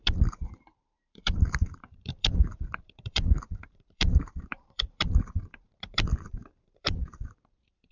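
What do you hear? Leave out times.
A flat-ground J&V Cantero bushcraft knife cutting into a wooden stick.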